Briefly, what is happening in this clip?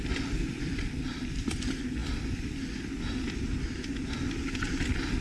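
Lapierre full-suspension mountain bike rolling fast over a dirt singletrack: a steady rush of tyre and air noise with the chain and frame rattling over roots and bumps.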